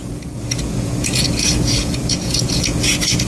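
Plastic MagiClip doll being worked into its hard plastic clip-on dress: faint, scattered scraping and clicking of plastic on plastic.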